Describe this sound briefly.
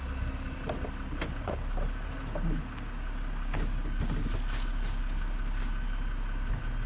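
Jeep Wrangler Rubicon engine idling steadily, with a handful of short sharp knocks and clicks from recovery gear being handled around the stuck vehicle.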